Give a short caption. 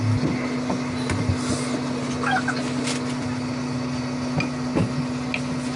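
A steady low hum from a running motor or fan, with scattered short clicks and light scrapes of a spoon and spatula against a non-stick frying pan while pancakes are spooned and flipped.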